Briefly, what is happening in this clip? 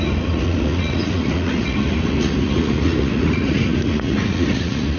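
Union Pacific diesel freight train passing close by.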